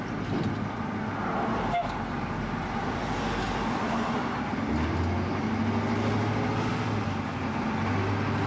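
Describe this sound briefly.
Engine and cab noise of a 1987 Ford C-Series garbage truck, heard from inside the cab while driving. The engine's low rumble rises and falls in pitch.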